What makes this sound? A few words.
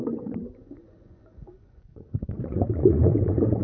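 bubbles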